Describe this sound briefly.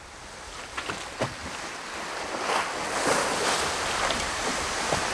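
Wind and sea on open water.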